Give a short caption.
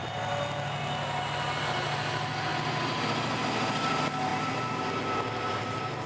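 Class 68 diesel-electric locomotive passing at close range.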